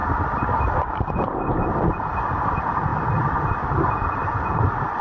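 Stream water rushing and rumbling as heard through an underwater camera, steady throughout, with a few sharp knocks in the first half.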